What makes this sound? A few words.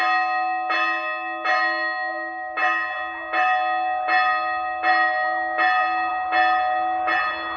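church bell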